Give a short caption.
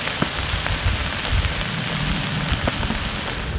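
Steak, onions and mushrooms frying in a pan over a wood-burning firebox stove.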